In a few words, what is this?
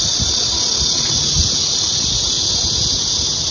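insects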